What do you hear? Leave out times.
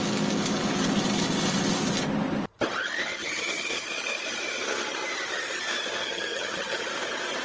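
Electric arc welding on a steel railing: a steady crackle and sizzle over a low electrical hum.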